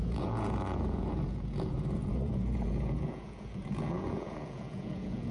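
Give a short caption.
Engines of several 1950s open sports racing cars running as the cars pass one after another at low speed. Now and then a throttle blip rises and falls in pitch.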